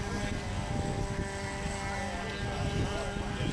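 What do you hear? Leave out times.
Small model boat motor running at a steady pitch, holding one even tone throughout.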